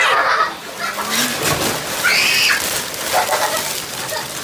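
A metal spatula stirring and scraping in a large wok of broth as noodles are added, with a few short high-pitched calls in the background.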